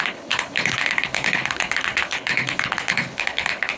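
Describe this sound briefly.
Fast, continuous typing on a mechanical keyboard fitted with Akko Cream Blue V3 Pro switches (factory-lubed tactile switches with a polycarbonate top and nylon bottom housing) and double-shot PBT keycaps. A few short pauses break the typing.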